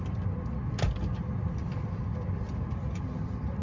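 Steady low cabin rumble inside a Boeing 737-8 MAX standing at the gate, with one sharp knock about a second in.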